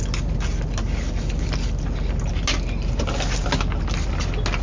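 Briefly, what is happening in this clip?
Eating sounds: chewing, with scattered short clicks of forks against plastic takeout trays, over a steady low hum in the car cabin.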